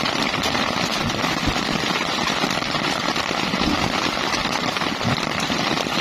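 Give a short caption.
Heavy rain falling on the shelter: a steady hiss of many close, crackling drop impacts.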